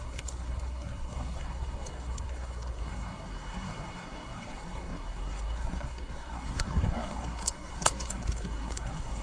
Elafonisi beach, Crete, amongst stones
microphones amongst the stones near beach
Kandanos Selinos, Greece, 27 April 2019